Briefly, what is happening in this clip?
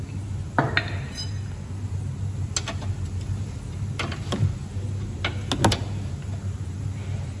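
Metallic clinks and knocks of hand tools working on the VW Polo's new suspension arm and its bolts as the arm is eased into line.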